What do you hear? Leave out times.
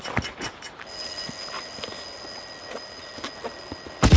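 A clock ticking quickly.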